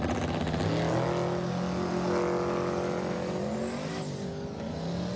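Boosted V8 in a Chevy Silverado drag truck, held at steady revs on the start line, then climbing in pitch as it launches about four seconds in.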